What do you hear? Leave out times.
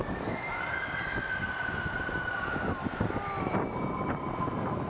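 Loud, steady din of an indoor amusement centre: ride and arcade machine noise.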